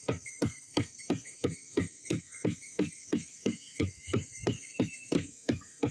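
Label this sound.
mallet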